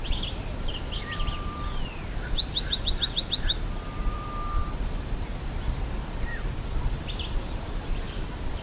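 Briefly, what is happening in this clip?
African bush soundscape: insects chirping in repeated short trains.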